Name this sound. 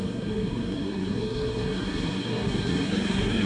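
4WD engine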